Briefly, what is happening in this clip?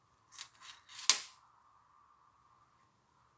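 A small metal key clinking and tapping as it is handled on a string: a few sharp clicks.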